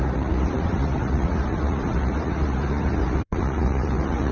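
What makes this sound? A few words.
waterfall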